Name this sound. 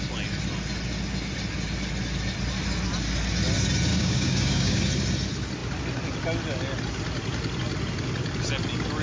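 car engines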